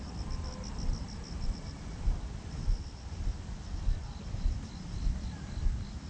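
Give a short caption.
Insects chirping in rapid high-pitched pulsed trills that come and go.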